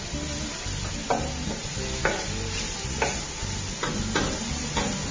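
Chopped eggplant, peppers and chorizo sizzling steadily in oil in a stainless steel pot while a wooden spoon stirs them, giving a string of short knocks and scrapes against the pot.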